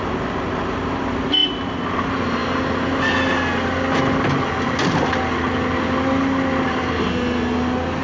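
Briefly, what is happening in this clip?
Diesel engine of a Volvo crawler excavator running steadily as it digs and loads sand into a dump truck, with a few sharp clanks.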